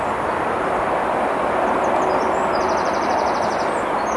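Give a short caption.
Class 43 HST power car approaching on power.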